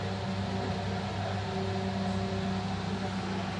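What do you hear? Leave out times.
Electric ceiling-mounted cabin fans running.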